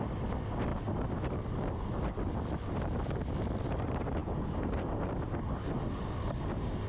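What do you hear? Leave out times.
Wind rushing steadily over an action camera's microphone while riding a motorbike, with the bike's engine and road noise running underneath.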